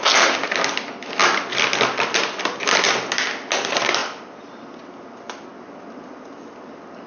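Plastic Nutella Biscuits pouch crinkling and rustling in a dense run of crackles for about four seconds as a hand rummages inside it. Then it goes quiet, apart from one short crunch as a biscuit is bitten.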